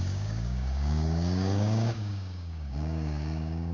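1971 Toyota Celica's 2T-B four-cylinder, on Solex carburettors from a 2T-G and the stock exhaust, accelerating away hard. The engine note rises for about two seconds, drops sharply at an upshift, then climbs again more slowly in the next gear.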